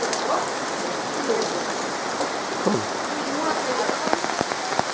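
Steady rain falling on leaves and surfaces, with scattered nearby drops ticking sharply, more of them in the second half.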